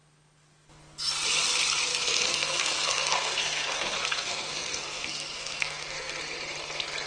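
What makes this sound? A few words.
water tap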